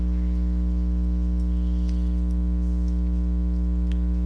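Steady electrical mains hum with its overtones, with a few faint clicks.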